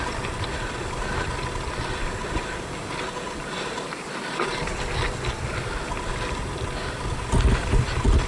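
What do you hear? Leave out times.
Yeti SB5 mountain bike ridden over rocky singletrack: a steady rumble of wind and tyre noise on the handlebar camera's microphone, with scattered knocks as the wheels hit rocks.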